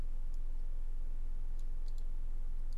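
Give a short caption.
Computer mouse clicking on and off, sharp short clicks with several in quick pairs, over a steady low hum.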